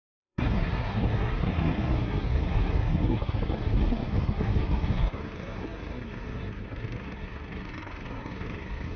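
A farm tractor's diesel engine running close by, coming in suddenly about half a second in and cut off about five seconds in. A quieter, steady wash of sea surf follows.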